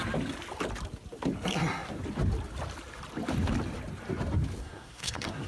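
Wind buffeting the microphone and water moving against the hull of a small fishing boat drifting with no engine tone, with a couple of sharp knocks about five seconds in.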